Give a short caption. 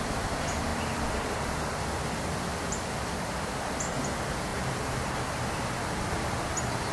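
Outdoor ambience.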